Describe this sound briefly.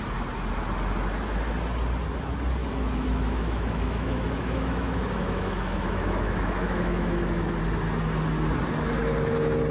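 Steady road traffic on a multi-lane city road, cars and buses passing with tyre noise and engine hum.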